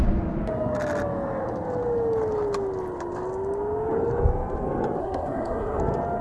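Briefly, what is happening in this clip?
Air-raid sirens wailing, several tones rising and falling over one another.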